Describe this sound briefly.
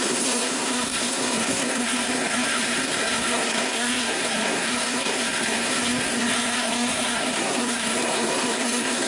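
Bandsaw running steadily, its blade cutting with a continuous rasping hiss over the motor's hum.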